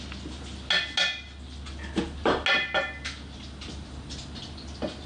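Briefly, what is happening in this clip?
Kitchen clatter of cooking: a wooden spoon stirring in a stainless steel pot.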